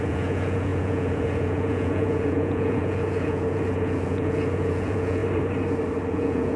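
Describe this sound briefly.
Pielstick diesel engine of a locomotive hauling a passenger train, running steadily under power, mixed with wheel and track noise of the moving train.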